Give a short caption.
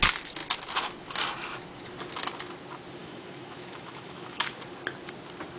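Handling noise: a small metal toy chain clinking and plastic action-figure parts clicking under the fingers, in scattered sharp clicks.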